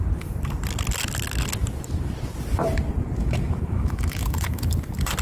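Crinkling of a chocolate bar's wrapper and crackly biting into the bar, heard as sharp clicks and rustles over a steady low wind rumble on the microphone. A short squeak comes about two and a half seconds in.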